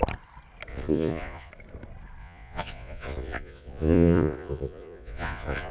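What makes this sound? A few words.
water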